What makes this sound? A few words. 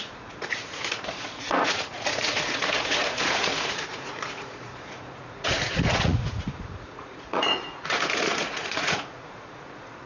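newspaper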